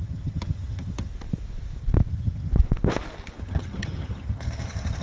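A string of sharp clicks and heavier knocks over a low rumble of wind and movement on the microphone, the loudest knocks coming about one and a half and two and a half seconds in; after that it settles to a quiet hiss.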